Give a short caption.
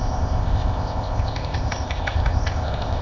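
Outdoor waterside ambience: a steady low rumble with faint bird calls and short chirps, and scattered short clicks.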